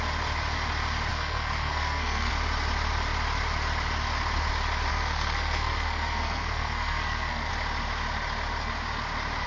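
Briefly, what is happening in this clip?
Diesel engine of a semi tractor idling steadily, a deep, constant hum.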